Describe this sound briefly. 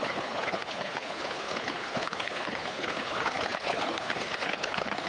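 Barramundi in a feeding frenzy at the surface of a pond, striking feed thrown from a bucket: dense, continuous splashing with many sharp pops.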